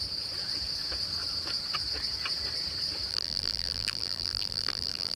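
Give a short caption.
Steady, high-pitched chorus of insects droning without a break, with scattered faint clicks beneath it.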